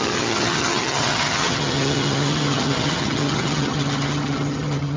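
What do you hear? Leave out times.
Modified 1965 Chevrolet Nova's V8 engine running on a chassis dyno. It holds a steady speed.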